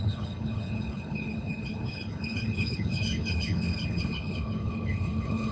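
Freight train cars rolling past close by, a heavy rumble of steel wheels on the rail with a steady high-pitched squeal from the wheels.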